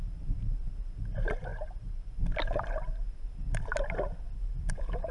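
Wooden popping cork jerked at the water's surface, heard underwater: four gurgling pops and splashes about a second apart, some with sharp clicks, over a steady low rumble.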